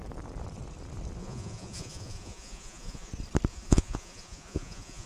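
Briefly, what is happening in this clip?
Bicycle ride heard from the bike: steady rolling and rattling noise on a paved road.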